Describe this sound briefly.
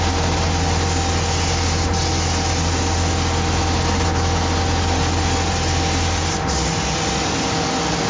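Gravity-feed compressed-air paint spray gun hissing steadily as it sprays paint onto a car body panel, with a few brief breaks.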